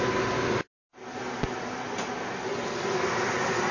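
Pot of tomato sauce boiling on the stove: a steady hiss with a couple of faint pops. The sound drops out completely for a moment about a second in.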